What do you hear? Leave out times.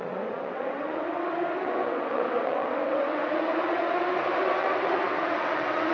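Inline-six TC Bonaerense race car engines. First a close engine is blipped hard, several quick revs up and down.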